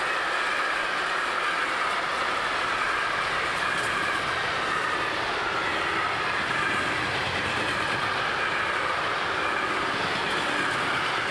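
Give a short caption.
Freight train of container wagons rolling past, wheels running over the rail joints with a steady rumble.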